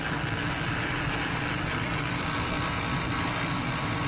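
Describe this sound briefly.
Bryant 80% gas furnace running at steady firing, its gas burners lit and the blower on, making a steady rushing noise with a faint hum.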